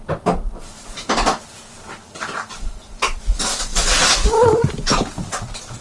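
A Munchkin cat gives one short, wavering chirp-like call about four and a half seconds in, the little "kuun" it makes when setting off to run. Light knocks and rustling sound around it.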